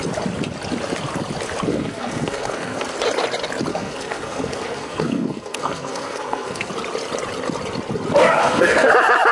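Swimming-pool water lapping and sloshing as a swimmer moves underwater. About seven and a half seconds in, a much louder run of quick, repeated rising-and-falling voice sounds begins and keeps going.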